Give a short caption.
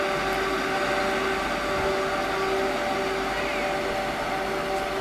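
WCAM-class electric locomotive running its blowers and motors: a steady hum made of several held tones that drop out briefly now and then, over a rushing noise.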